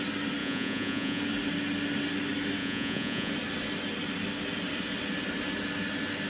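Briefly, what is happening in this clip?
Steady mechanical hum and whir that holds at the same level throughout, with a low drone and a couple of fainter steady higher tones, as from a running fan or blower.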